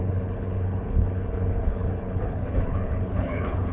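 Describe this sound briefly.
Engine of a house cat, a robotic tracked bulldozer used to move manufactured homes, running steadily under load as it swings a long modular-home section on its multi-axle trailer.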